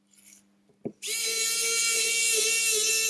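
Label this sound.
electric screwdriver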